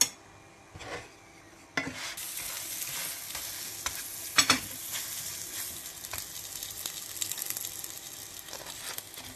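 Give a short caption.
A fork taps and scrapes on a non-stick frying pan as a pat of butter is rubbed over a gözleme.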